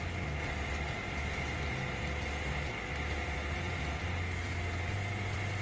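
Chainsaw on a rail-guided chainsaw mill running at a steady, even pitch while ripping a large oak log lengthwise into slabs.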